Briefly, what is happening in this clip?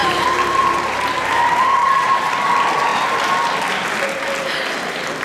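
Audience applauding.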